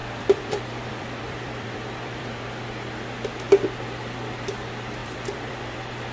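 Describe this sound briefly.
Metal spoon scooping mayonnaise and clinking against the container and mixing bowl: a few light clicks and knocks.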